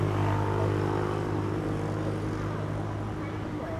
Sec., Jianguo S. Rd., Da’an Dist. - the corner of the road
Traffic Sound, In the corner of the road, Reporters interviewed, Election Parade
Zoom H4n + Rode NT4
Taipei City, Taiwan, January 2012